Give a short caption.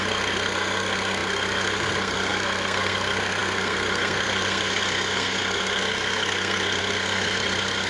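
Mercedes-Benz 2.7 CDI inline-five common-rail diesel engine idling steadily, heard close over the open engine bay.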